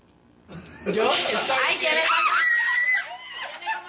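After a moment of quiet, women scream and shriek with laughter for about two seconds, ending on one held high shriek.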